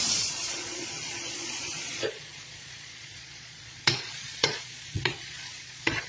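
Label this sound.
frying pan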